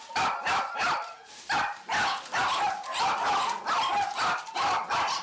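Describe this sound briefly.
Many dogs in shelter kennel crates barking and yipping at once, a loud, unbroken din of overlapping barks.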